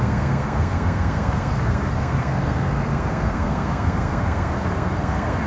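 Steady low rumble and hiss of outdoor background noise picked up by an early-1990s camcorder's built-in microphone. A faint, regular high ticking repeats a little over twice a second.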